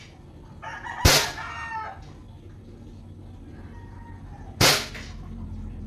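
Two sharp shots from a 9mm-style airsoft pistol, about three and a half seconds apart, the first about a second in. A rooster crows around the first shot.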